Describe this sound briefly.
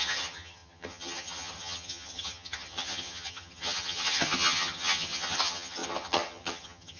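Plastic bubble wrap crinkling and rustling as hands pull and fold it away from a boxed laptop.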